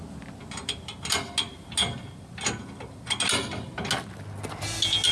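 Scattered metal clicks and clinks of steel bike-rack parts and bolts being handled as the bottom bar is lined up and M10 bolts are pushed through its mounting holes. One sharp clink a little past the middle is the loudest, and a quick run of clinks comes near the end.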